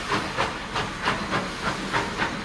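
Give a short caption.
BR Merchant Navy class 4-6-2 steam locomotive, a three-cylinder Bulleid Pacific, starting a train.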